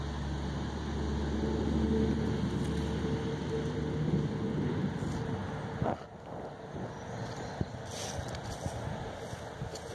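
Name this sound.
engine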